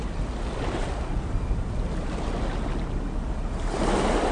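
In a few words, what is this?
ocean waves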